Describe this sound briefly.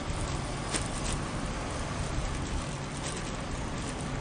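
Steady noise of road traffic passing on the adjacent road.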